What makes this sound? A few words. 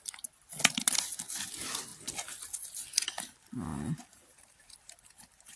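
fabric rustle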